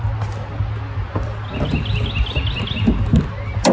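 A bird chirping a quick run of short high calls about halfway through, over a low steady hum, with a single sharp clack a little before the end.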